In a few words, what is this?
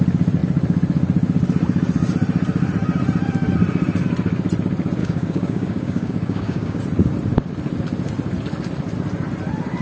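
engine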